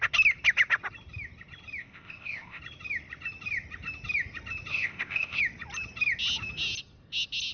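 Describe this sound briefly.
Grey francolin pair calling.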